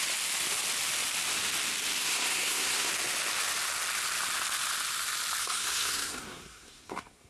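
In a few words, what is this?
pouring soda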